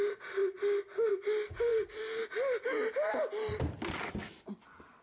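A person gasping and panting rapidly in panic, about three breaths a second, with a held, wavering whimper voiced through the breaths. A loud thump or scuffle comes about four seconds in, and then the sound falls away.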